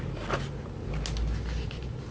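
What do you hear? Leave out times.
Pages of a large glossy magazine being turned by hand: faint paper rustling with a few short, sharp flaps and taps as the sheets come over and settle.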